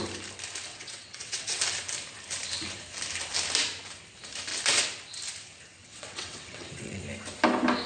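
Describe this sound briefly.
Plastic bagging crinkling and rustling as it is pulled off, with irregular clicks and clinks of small metal spray gun holder plates and hooks being handled and set down on a tabletop.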